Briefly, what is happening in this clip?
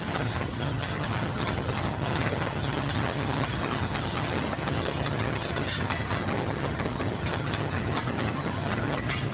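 Intermodal container well cars of a freight train rolling past: a steady rumble of steel wheels on rail with repeated clicking over rail joints.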